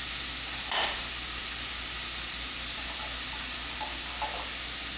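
A sharp loud pop about a second in as the lid of a jar of pasta sauce is twisted open, over the steady hiss of Italian sausage frying in a pan. A few faint soft sounds follow as the sauce is poured into the pot.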